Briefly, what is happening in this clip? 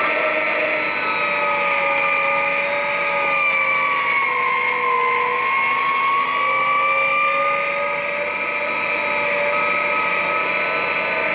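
Electric meat grinder running steadily with a motor whine, grinding mince.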